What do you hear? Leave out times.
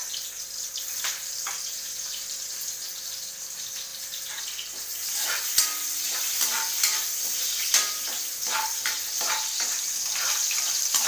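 Chopped aromatics sizzling in hot oil in an aluminium wok, with a metal spatula scraping and clinking as they are stirred.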